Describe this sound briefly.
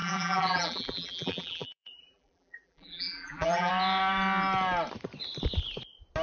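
Cow mooing: three long, drawn-out moos with short pauses between them.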